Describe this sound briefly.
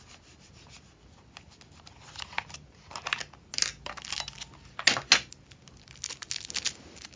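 Small clear plastic packet crinkling and tearing as it is opened by hand.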